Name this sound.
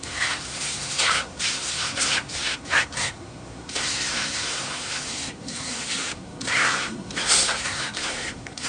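aerosol spray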